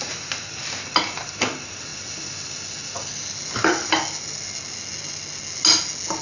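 A handful of sharp clicks and knocks on a frying pan, the loudest about five and a half seconds in, over a faint steady sizzle of hot oil in the pan.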